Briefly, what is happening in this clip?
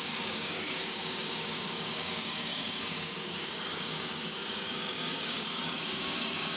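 Handheld gas blowtorch burning with a steady hiss as its flame singes the skin of a whole plucked chicken.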